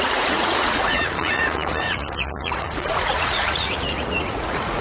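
Surf and wind noise at the shore, a steady rushing hiss, with a few short high chirps in the middle.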